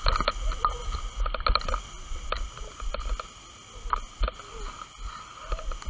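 Underwater audio from a camera rig on the seabed. Irregular clicks and knocks, the sharpest about half a second in, sound over a low rumble of moving water and a steady faint whine as the rig shifts and tilts on the bottom.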